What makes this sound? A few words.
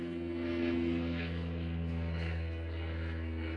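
motor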